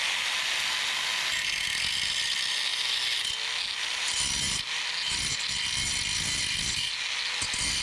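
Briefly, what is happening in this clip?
Angle grinder with a grinding wheel spinning up.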